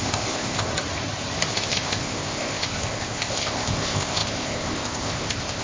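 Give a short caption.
Heavy downpour: a steady rush of rain, with scattered sharp ticks of drops striking nearby surfaces.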